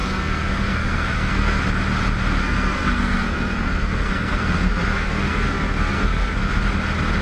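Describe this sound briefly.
Motorcycle engine running at a steady cruise with a constant engine note. Wind rushes over the microphone throughout.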